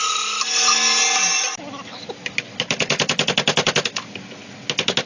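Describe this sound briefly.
A small bench saw with a thin vertical blade cutting a wooden block, running with a steady, slowly pulsing hum.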